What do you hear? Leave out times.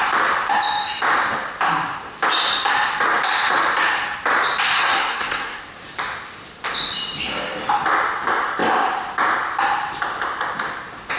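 Table tennis rallies.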